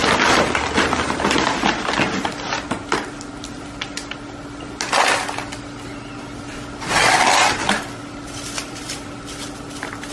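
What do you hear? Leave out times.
Hands working chunky orchid potting mix of bark and perlite into a terracotta pot around a Cattleya: rustling and scraping with small clicks of bark chips, in three bursts.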